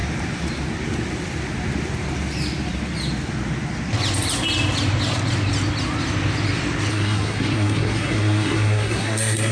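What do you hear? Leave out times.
Birds chirping in the park trees over a steady low rumble of road traffic.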